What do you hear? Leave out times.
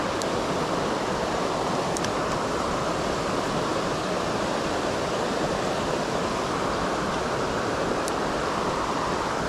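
Shallow river rushing steadily over stones and riffles.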